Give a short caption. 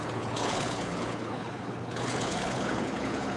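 Fjord 40 Open motorboat running past at speed, its engines giving a steady rumble over the rush of its wake.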